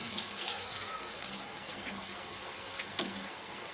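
Hot oil sizzling and crackling in a kadai as batter-coated green gram balls deep-fry, the sizzle dying down over the seconds. A single light knock about three seconds in.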